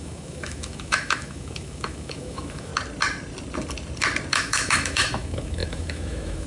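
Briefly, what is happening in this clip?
Light plastic clicks and taps from a small universal garage door remote being handled. They are scattered.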